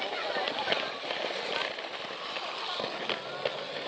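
Battery-powered Plarail toy train running on plastic track, its wheels and body giving a rapid, irregular clicking and rattling, with a crowd's chatter behind it.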